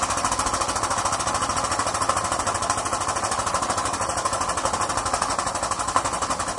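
Graham Industries VR1A double-acting model steam engine running with a fast, even beat of exhaust puffs and clatter, fading slightly toward the end. It is running down on the last of the steam after the supply is shut off, the boiler having lost pressure.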